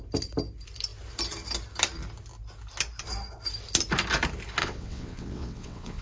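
A room key on a brass tag jangling and clicking against a hotel room door's lock and lever handle as the door is unlocked and pushed open: a run of irregular metallic clicks, the sharpest about three and a half seconds in.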